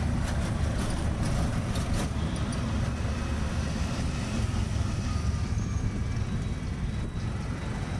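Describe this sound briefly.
Auto-rickshaw engine running as it drives through city traffic, heard from inside the open cabin as a steady low rumble with the noise of the surrounding traffic.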